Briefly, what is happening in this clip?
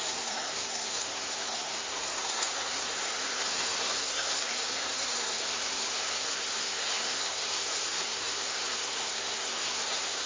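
Model coal train of hopper cars rolling along the layout track.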